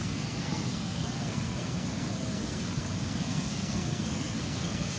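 A steady low outdoor rumble, with one short click just after the start.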